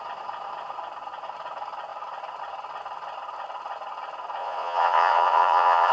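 Recorded Class 117 diesel multiple unit engine sound from a DCC sound decoder, played through the model's small speakers: a steady diesel idle that gets much louder about five seconds in and stays louder.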